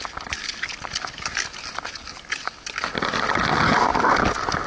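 Wild boars crunching dry pellet food and shuffling their trotters on gravel: a run of crisp irregular clicks. About three seconds in, a louder rough rustling noise lasts about a second and a half.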